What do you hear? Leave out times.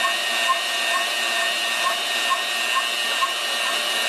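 Metal-cutting bandsaw running very faintly while it cuts steel bar stock.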